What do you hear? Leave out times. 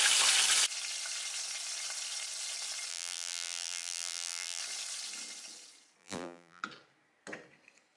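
Sardines deep-frying in hot oil.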